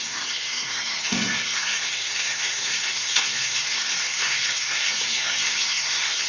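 Whole cardamom, cloves and cinnamon sizzling steadily in hot ghee in an aluminium pot, with one low knock about one and a half seconds in.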